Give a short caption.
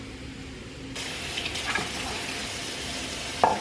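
A kitchen tap runs in a steady hiss into the sink while a metal colander and dishes are rinsed.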